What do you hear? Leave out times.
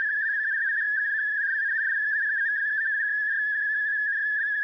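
A steady, unbroken high-pitched tone with fainter overtones, holding one pitch and level throughout.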